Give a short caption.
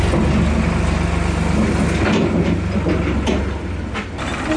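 A Sonalika Sikandar tractor's diesel engine runs steadily while its hydraulic tipping trailer is raised and dumping soil.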